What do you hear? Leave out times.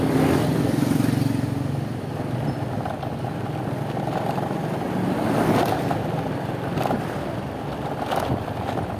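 Motorcycle ride: the bike's engine running steadily under road and wind noise.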